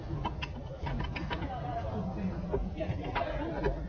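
A run of light metallic clicks and knocks as a CV axle's splined outer end is worked into the wheel hub bearing, over a steady workshop rumble.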